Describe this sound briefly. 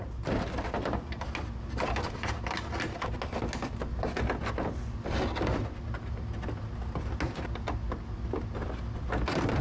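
Hands scooping soaked wheat seed out of a bucket of water, with irregular splashes and drips, among clicks and clatter from plastic seed trays.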